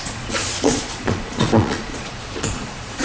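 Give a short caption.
Irregular knocks, clatters and wet rubbing as an 8000-grit whetstone on its base is handled, wiped with a cloth and set down flat on the table.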